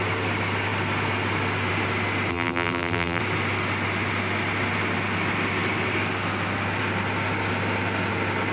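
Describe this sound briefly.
Six-cylinder Fiat diesel engine of a combine harvester converted into a wheat straw chopper, running steadily with a constant low drone.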